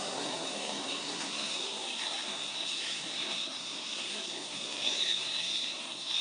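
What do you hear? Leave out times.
Outdoor ambience.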